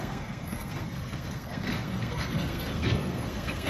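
Road traffic heard from a moving vehicle: a steady low rumble with wind on the microphone as a small goods truck passes close, swelling near the end as a motorcycle comes up close.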